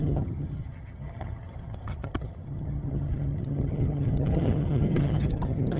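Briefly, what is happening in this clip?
Cube mountain bike riding over skatepark concrete.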